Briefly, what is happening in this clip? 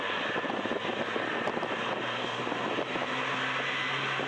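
Boeing 777-300ER's GE90-115B turbofan engines running at low taxi power.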